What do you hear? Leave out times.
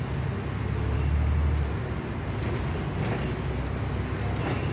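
Scania N94UB bus's diesel engine and drivetrain running under way, heard from inside the saloon.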